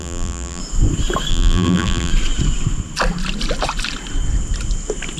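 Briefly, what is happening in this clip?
Water lapping and sloshing around a small boat's hull, broken by a few sharp knocks and clicks from handling the rod and boat.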